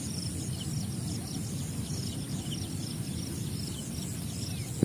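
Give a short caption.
Outdoor marsh ambience: a steady low noise under a faint, continuous high-pitched insect chirring.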